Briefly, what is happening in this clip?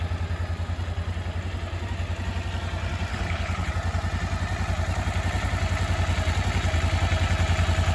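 A 2002 Suzuki DL1000 V-Strom's 996 cc V-twin idling steadily.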